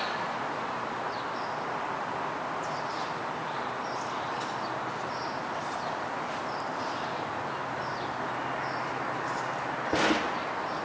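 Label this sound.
city traffic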